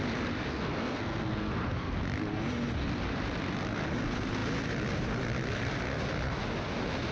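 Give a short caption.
KTM 250 EXC TPI two-stroke dirt bike engine revving up and down as it is ridden hard around a motocross track, with wind rushing over the helmet-mounted microphone.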